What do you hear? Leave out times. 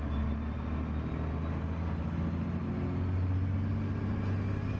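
Cummins ISC straight-six diesel of a 2002 Gillig Advantage transit bus, heard on board as the bus runs and accelerates.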